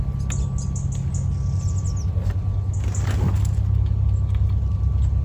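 Outdoor background with a steady low rumble throughout, scattered faint clicks, and a few faint high chirp-like sounds about one and a half seconds in.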